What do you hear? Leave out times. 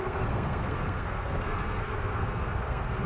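Steady engine drone under an even rushing noise, holding a constant pitch.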